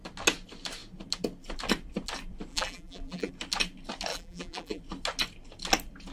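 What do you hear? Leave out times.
Close-miked chewing of cooked crayfish meat.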